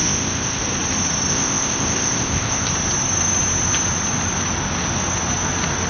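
Insects calling in a steady, unbroken high-pitched drone, with a faint low hum and a few soft clicks beneath.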